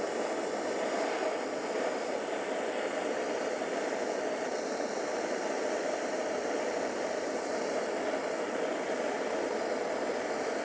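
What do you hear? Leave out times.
Bernzomatic propane torch flame running steadily, heating a soldered copper pipe elbow to melt the solder joint so the fitting can be pulled off.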